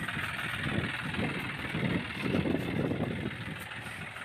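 John Deere 5105 tractor's three-cylinder diesel engine running while it works the hydraulic tipper of a trailer raised to dump its load. The engine grows louder about a second in and eases back near the end.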